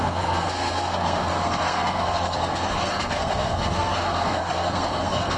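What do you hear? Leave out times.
Renault tractor and Welger round baler with bale wrapper working: a loud, steady machinery noise with a constant low engine hum beneath it.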